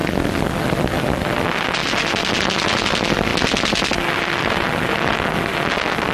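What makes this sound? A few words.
machine gun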